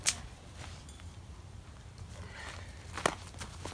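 A few short, sharp knocks, the clearest about a third of a second in and another about three seconds in, over a faint, steady low rumble.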